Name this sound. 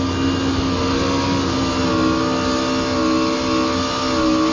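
jet ski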